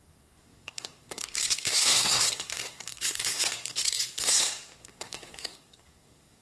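A hard plastic Hello Kitty toy being twisted and pulled apart by hand. A few clicks, then several seconds of scratchy plastic scraping and crackling, with a brief squeak near the start.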